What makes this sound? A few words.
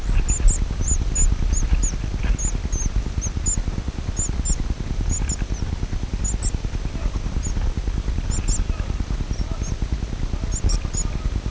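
nestling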